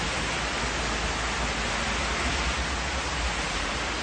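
Heavy summer rain falling steadily on terraces and pavement, an even hiss with a low rumble underneath.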